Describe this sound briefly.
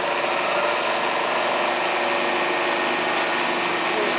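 Riveting machine running with a steady mechanical drone and only a few faint clicks, with no riveting strokes.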